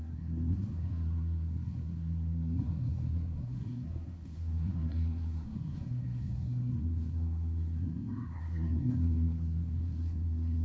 klanginstallation in der markthalle der spichernhöfe zur projektpräsenation im september 07 im rahmen von plan 07
project: klang raum garten/ sound in public spaces - in & outdoor nearfield recordings